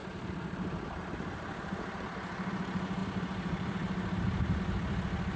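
Vehicle engine running with a steady low hum that grows gradually louder.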